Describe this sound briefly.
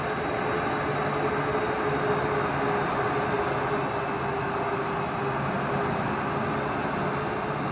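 Boeing 747 freighter's four turbofan engines at low taxi power: a steady rushing jet noise with a high whine that drifts slightly in pitch.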